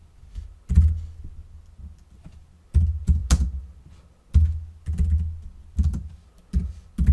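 Computer keyboard being typed on in short bursts of a few keystrokes with pauses between, each key press giving a sharp click with a dull thud.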